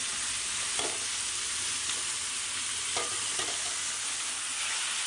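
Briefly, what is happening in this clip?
Turmeric-coated prawns sizzling in hot oil and ground masala in a kadai.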